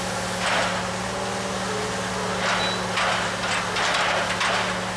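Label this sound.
steam locomotive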